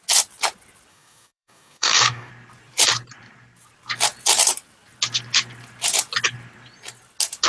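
A 5x5 speed cube's plastic layers being turned fast by hand during edge pairing: irregular clicks and clacks in short bursts, with brief pauses between them.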